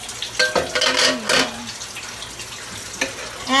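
An aluminium pot lid is lifted off with a few metal clanks about a second in. After that comes the soft, steady hiss of pork humba sauce simmering in the uncovered pot.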